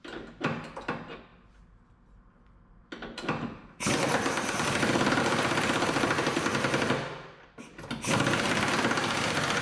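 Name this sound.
air tool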